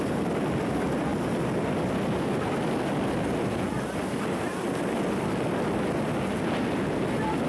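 Mercury outboard motor on a following launch, running steadily at speed, with wind on the microphone.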